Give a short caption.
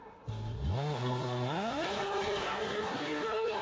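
Ferrari 599XX Evo's V12 engine revving hard and dropping back again and again.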